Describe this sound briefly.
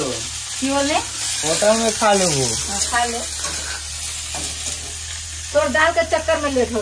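Food sizzling as it fries in oil in a pan on a gas stove, with people's voices talking over it at intervals.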